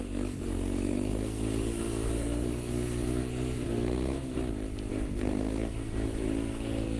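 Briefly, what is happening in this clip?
Honda CRF250 supermoto's single-cylinder four-stroke engine through a Yoshimura exhaust, held at steady high revs while the bike is up on its back wheel in a wheelie.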